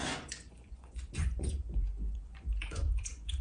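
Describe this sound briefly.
Close-miked wet chewing and lip-smacking of a person eating fish and rice by hand, in irregular smacks and clicks.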